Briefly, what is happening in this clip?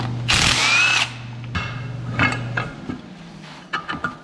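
Cordless drill driving a socket on a long extension, spinning out the bolts of a T5 transmission's tail housing with a steady motor hum and several louder spells as bolts break loose.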